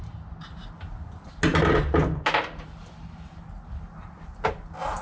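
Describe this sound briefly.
Phillips screwdriver working screws out of a seat-belt bracket on a car's door pillar: irregular small metallic clicks and scraping of the tool in the screw heads.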